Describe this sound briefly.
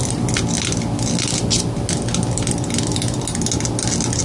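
A string of short hisses from an aerosol spray lubricant can, fired through its straw nozzle onto the bearing in a baitcasting reel's side plate, cleaning it to cure reel noise. The bursts come irregularly, a dozen or so.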